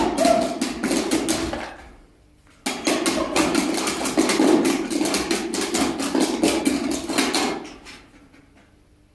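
A dog working at a hard test object: quick, irregular tapping and clicking in two spells, the second about five seconds long.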